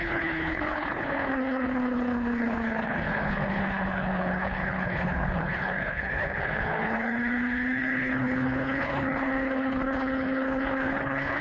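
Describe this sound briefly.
Racing superbike engine heard from on board at race speed, its revs falling and rising through the corners.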